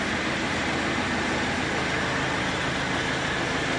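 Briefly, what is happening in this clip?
2016 Detroit Diesel DD5 inline four-cylinder turbo diesel running steadily on a test stand.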